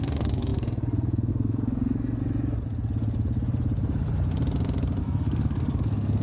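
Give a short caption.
ATV engine running on the trail.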